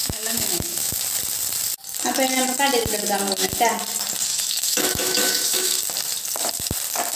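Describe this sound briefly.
Food sizzling as it fries in hot oil in a pan, with a cooking utensil stirring it and knocking against the pan in scattered sharp clicks.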